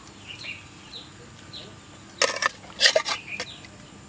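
Metal ladle scraping and knocking against a steel wok in two short bursts about halfway through, scooping out vegetables and sauce. Small birds chirp repeatedly in the background.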